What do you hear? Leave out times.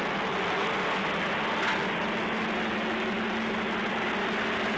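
TECO corn dryer running, its large fans giving a loud, steady drone with a constant hum.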